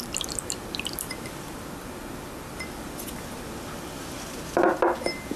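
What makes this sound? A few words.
glass bowl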